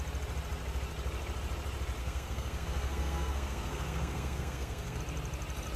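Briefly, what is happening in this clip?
Honda Vario scooter's single-cylinder four-stroke engine idling steadily, running smoothly and not rough, with a newly fitted cam chain tensioner.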